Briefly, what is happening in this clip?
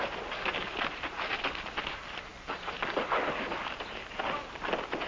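Fistfight in a dirt street: repeated punch impacts and scuffling feet, with men's grunts and shouts.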